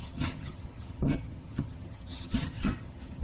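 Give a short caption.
Chef's knife cutting thinly sliced raw beef on a plastic cutting board.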